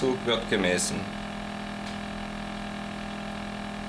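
A man's narration trails off in the first second, then a faint, steady low hum close to silence.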